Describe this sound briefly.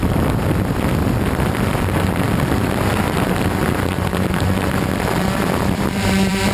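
DJI Flame Wheel F550 hexacopter's brushless motors and propellers droning steadily right by the onboard microphone, with wind rushing over the mic.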